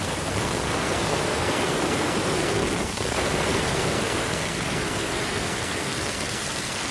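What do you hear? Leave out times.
Explosive demolition of a concrete-and-steel stadium grandstand. It opens with the loudest moment, the blast of the demolition charges.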